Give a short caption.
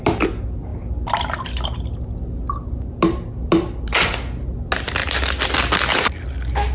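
Pumped breast milk dripping from a breast-pump cup into a small glass jar.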